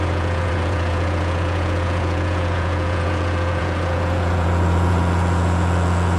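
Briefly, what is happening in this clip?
Case IH 1455 tractor's diesel engine running steadily under load while it pulls a trailed field sprayer.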